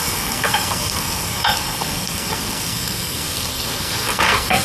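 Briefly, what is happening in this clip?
Steaks searing on a hot grill grate over charcoal: a steady sizzle, with sharp clicks of metal tongs against the grate as the meat is laid down.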